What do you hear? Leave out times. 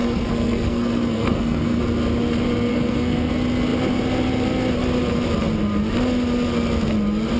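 Supercharged BMW E30 race car's engine running hard, heard from inside the stripped cabin. The revs climb and fall repeatedly with the throttle.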